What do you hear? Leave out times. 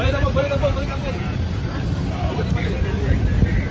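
A group of people talking and calling over one another, over a steady low rumble.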